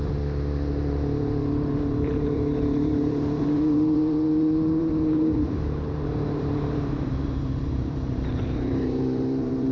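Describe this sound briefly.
Yamaha FZR600's inline-four engine pulling under throttle.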